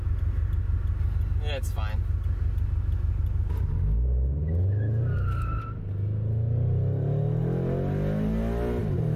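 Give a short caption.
Scion FR-S flat-four engine through unequal-length headers and an Invidia N2 cat-back exhaust, heard from inside the cabin with the windows down.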